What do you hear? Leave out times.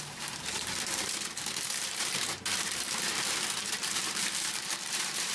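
A plastic bag of chopped kale crinkling and rustling as it is handled and emptied into a cooking pot.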